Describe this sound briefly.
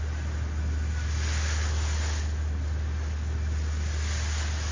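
Boat engine running steadily, a constant low drone.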